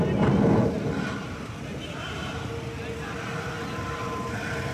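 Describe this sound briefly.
Procession street noise: many motorcycle engines running among crowd voices.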